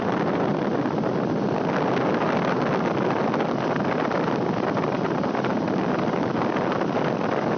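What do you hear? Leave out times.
Steady wind rushing over the microphone of a moving motor scooter at cruising speed, blended with road and engine noise.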